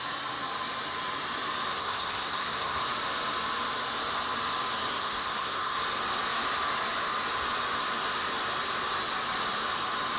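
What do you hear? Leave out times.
Band sawmill blade ripping a large teak beam, a loud steady high-pitched whine of the saw cutting through the wood.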